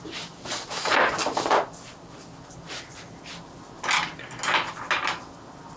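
Watercolour brush being worked in a few short scraping, rustling strokes, the loudest about one and a half seconds in, more around four and a half seconds in and once near the end.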